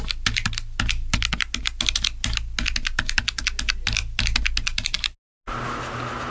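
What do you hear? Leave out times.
Rapid fingertip taps on a smartphone touchscreen, entering a long sum into a calculator app.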